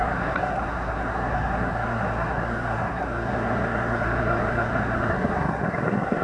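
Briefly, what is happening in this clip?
Small 9 hp engine of a Kellfri towable backhoe running steadily.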